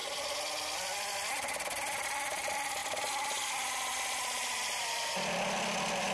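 Evolve GT electric skateboard's belt-driven motors running at full throttle under heavy load, the tyres doing a burnout against concrete: a loud, steady whine and rasp. A lower drone comes in about five seconds in as the current climbs toward stall.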